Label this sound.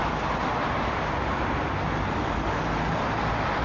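traffic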